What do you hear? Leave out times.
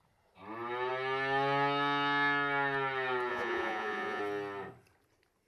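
Cattle mooing.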